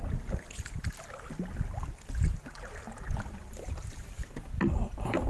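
A wooden paddle dipping and pulling through the water, with repeated dull knocks against the small boat's hull and water sloshing. A louder, sharper knock comes about four and a half seconds in.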